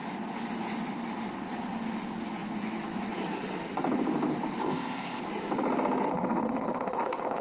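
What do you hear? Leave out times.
Excavator-mounted hydraulic vibratory pile driver driving a pile into sand: a steady, loud buzzing drone mixed with the excavator's engine.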